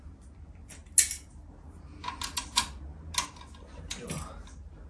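Metal wrenches clinking as they are handled and fitted onto bolts. There is one sharp clink about a second in, then a quick run of light clicks and a few more clinks near the end.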